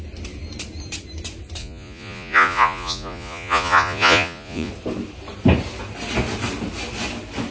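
Handling noises from someone moving about close to the phone. There are faint, evenly spaced clicks at first, about four a second. Then come a few sharp clicks and knocks, loudest about four seconds in, and a dull thump about five and a half seconds in.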